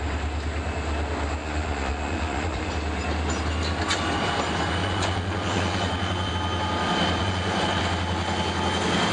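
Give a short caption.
Diesel freight locomotives approaching and passing close by, their engines making a deep, steady rumble.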